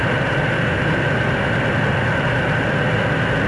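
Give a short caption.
Nuri third-stage 7-ton-class kerosene and liquid-oxygen rocket engine firing in steady-state during a long-duration hot-fire test on an altitude-simulation stand: a constant loud rushing noise with a steady high tone running through it.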